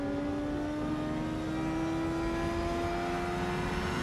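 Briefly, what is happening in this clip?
Car engine under hard acceleration.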